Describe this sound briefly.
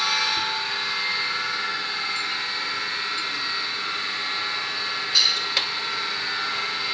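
Steady hum of workshop machinery.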